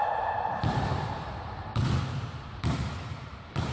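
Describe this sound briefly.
A basketball dribbled slowly on a hardwood gym floor.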